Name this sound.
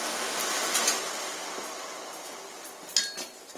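hammer on anvil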